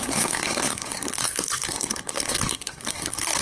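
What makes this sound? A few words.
plastic bag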